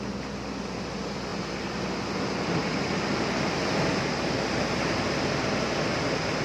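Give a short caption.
Komatsu PC210 excavator's diesel engine running steadily, with its cooling fan rushing, heard close to the open engine compartment.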